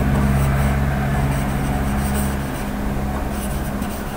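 A pen scratching faintly on chart paper as a word is written by hand, over a steady low electrical hum.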